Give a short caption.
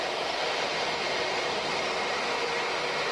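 Airbus A319 jet engines running: a steady rushing noise with faint steady whining tones through it.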